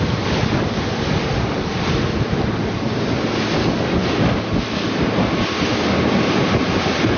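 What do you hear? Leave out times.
Wind noise on the microphone and water rushing and splashing along the hull of a 29-foot center-console boat running fast over open sea. A steady, dense rush with no breaks, with the outboard engine droning faintly beneath it.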